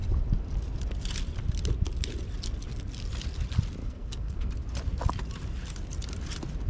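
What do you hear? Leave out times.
Dry twigs and brushwood snapping and crackling in irregular sharp clicks, over a steady low rumble.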